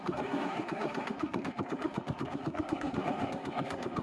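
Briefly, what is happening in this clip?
Small single-cylinder diesel engine running steadily with a rapid, even beat, driving the winch of a tubewell boring rig.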